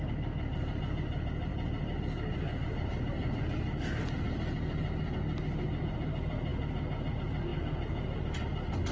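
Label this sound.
engine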